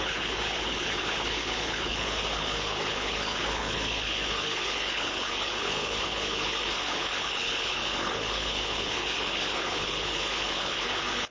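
Bench grinder running with a wire wheel while a rusty steel punch is held against the spinning wire brush to clean it: a steady motor hum under a continuous high hiss. It cuts off suddenly near the end.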